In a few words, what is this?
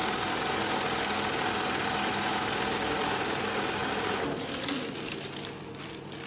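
sewing machine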